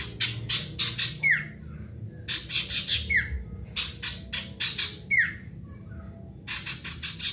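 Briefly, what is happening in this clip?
A male sirtu songbird singing in rapid volleys. There are about five phrases of quick, sharp repeated notes, each ending in a short downward slur, with brief pauses between them.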